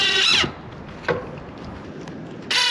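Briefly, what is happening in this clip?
Cordless drill driving into 2x2 pine framing in several separate runs. The first long run holds a steady pitch. The later, shorter runs drop in pitch as the motor slows under load while the bit or screw bites into the wood.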